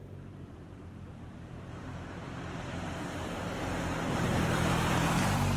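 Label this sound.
motorcycle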